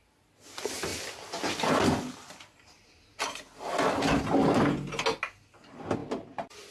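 Metal tool chest drawers sliding open and shut, with tools clattering inside as they are rummaged through, in two main bouts. A few lighter knocks of hand tools follow near the end.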